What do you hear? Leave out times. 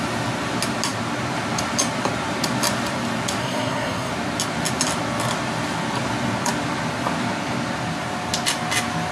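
Kitchen knife clicking and tapping against snow crab leg shells and a wooden cutting board as the shells are slit open: scattered light clicks over a steady background hum.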